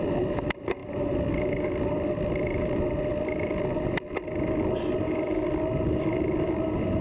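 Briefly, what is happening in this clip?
Wind and tyre noise picked up by a bicycle-mounted action camera riding at speed on asphalt.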